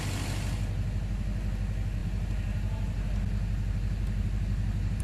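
2009 Duramax LMM 6.6 L V8 turbodiesel idling steadily, a low, even rumble; a hiss over it cuts off about a second in. The engine carries an intermittent knock that the owner finds still there after a new torque converter and billet flexplate, a suspected injector knock or cracked flexplate.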